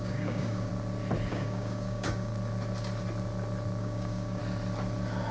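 Steady low electrical hum on an old recording, with faint rustling and two short knocks, about a second in and again a second later. The hum cuts off suddenly at the end.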